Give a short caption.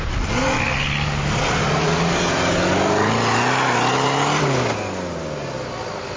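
Engines of off-road competition vehicles revving hard and repeatedly while climbing a steep sandy bank, their pitch rising and falling.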